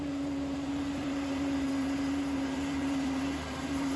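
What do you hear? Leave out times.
Liebherr 746 crawler dozer's diesel engine running under load with a steady whine as the machine works a bank of soil with its blade.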